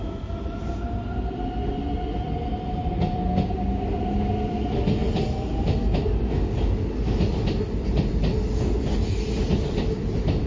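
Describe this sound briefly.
Keikyu 1500-series electric train pulling away from the platform.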